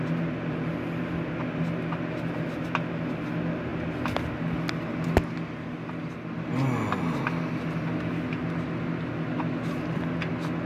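A steady low mechanical hum runs underneath a few light metallic clicks and one sharp knock a little past halfway, as hand tools work at a car's starter motor mounting bolts.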